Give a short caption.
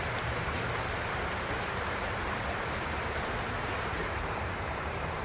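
Steady rushing hiss of flowing water from a muddy creek.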